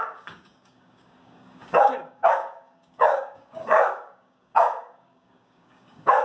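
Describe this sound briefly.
Dogs barking in rough play: about a dozen sharp barks in quick clusters, with short pauses between the groups.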